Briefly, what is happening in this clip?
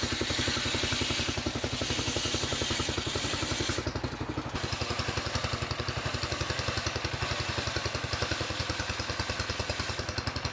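Stationary diesel engine running steadily, belt-driving a homemade circular saw that is ripping a trembesi log lengthwise into planks.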